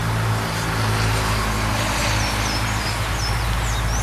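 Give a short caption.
Outdoor ambience: a steady low hum that slowly grows louder.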